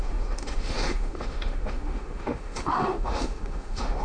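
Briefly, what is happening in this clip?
A person biting into and chewing a large sauce-glazed eel fillet.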